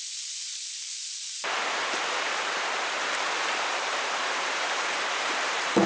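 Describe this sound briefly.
Axe chopping into a log: sharp, thin chops in quick runs of several strokes over a steady hiss.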